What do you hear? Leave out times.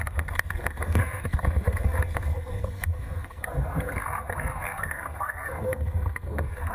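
Heavy wind rumble on the microphone over the rush and splash of water along a Cherub sailing dinghy's hull, rising and falling unevenly as it sails fast through spray.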